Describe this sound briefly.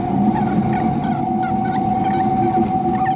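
Cable car gondola in motion, heard from inside: a steady, unchanging high whine over a low rumble from the haul rope and running gear.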